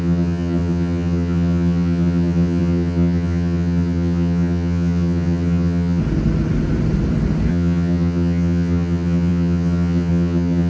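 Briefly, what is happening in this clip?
Steady cabin rumble and hum inside a Boeing 737-700 during pushback.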